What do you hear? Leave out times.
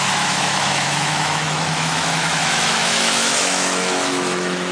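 Several V8 enduro stock cars racing around a paved oval. Their engines overlap, and the pitches rise and fall as cars pass close by.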